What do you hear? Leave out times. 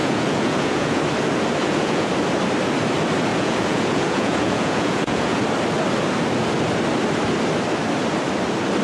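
Loud, steady rush of fast-flowing, debris-laden water, typical of a river running high after a mudslide.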